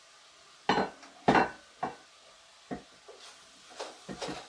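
Kitchen utensils against a skillet: a glass pan lid clanks twice, loudest about one and a half seconds in. A few single knocks follow, then a wooden spoon stirs and scrapes food in the pan near the end, in a run of short knocks.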